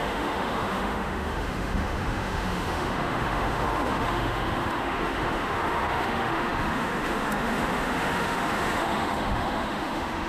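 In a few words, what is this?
road traffic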